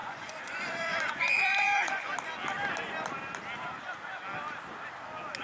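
Players and spectators shouting across an Australian rules football ground, with one loud drawn-out call about one and a half seconds in.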